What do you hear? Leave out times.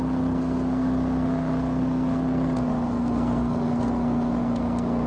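Big-block Chevy 468 V8 with dual Holley four-barrels and Bassett headers, powering an 18-foot jetboat, running hard at speed in one steady, loud note.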